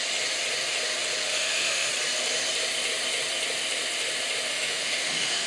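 Homemade 2x72 belt grinder, driven by a treadmill motor, running at low speed with nothing on the belt: a steady whir and hiss of the abrasive belt over its wheels.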